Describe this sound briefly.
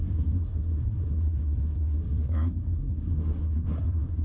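Van engine running while driving, heard from inside the cab: a loud, steady low rumble.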